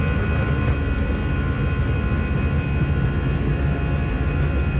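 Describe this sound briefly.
Airbus A321 jet engines at takeoff thrust, heard from inside the cabin during the takeoff roll and climb-out: a loud, steady din of deep rumble with a steady whine on top.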